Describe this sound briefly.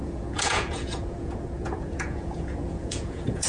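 A handful of light, irregular knocks and taps as cut bars of soap are handled and set down on a wooden stand and cutter. A faint steady hum sits underneath.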